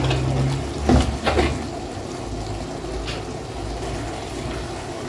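A metal serving spoon scooping thick vegetable stew out of a large aluminium pot, with a few short scrapes and clinks between a half and one and a half seconds in and one more near the middle, over a low steady hum.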